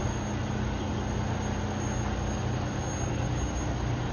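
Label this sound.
truck engine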